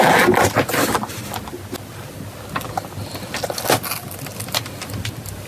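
Zipper on a fabric laptop bag being pulled open for about a second and a half, then near quiet with a few faint clicks.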